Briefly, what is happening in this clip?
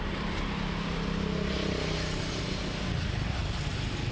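Battered fruit pieces deep-frying in a large wok of oil, giving a steady sizzle.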